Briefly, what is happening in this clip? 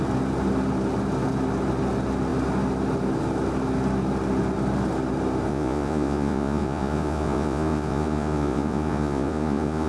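Single-engine Cessna's piston engine and propeller droning steadily in the cockpit on final approach.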